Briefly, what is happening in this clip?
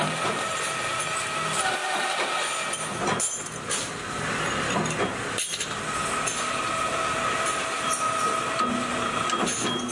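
Workshop machinery running steadily with a constant hum, through scattered sharp metallic clicks and clanks from metal parts being worked.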